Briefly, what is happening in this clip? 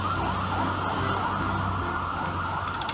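Fire truck siren on a fast yelp.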